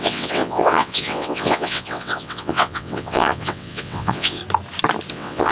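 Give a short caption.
Close-miked chewing and mouth sounds of someone eating soft chocolate crepe cake with cream: a dense run of small clicks and smacks.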